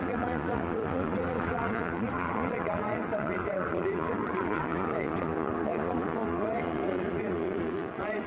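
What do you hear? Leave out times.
Formation of Aermacchi MB-339 jet trainers flying overhead.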